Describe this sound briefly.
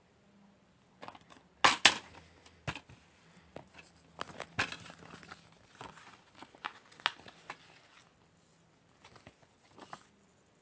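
Plastic DVD case being handled and opened: irregular crinkling, clicking and rustling of plastic and paper as the disc and a paper insert are handled.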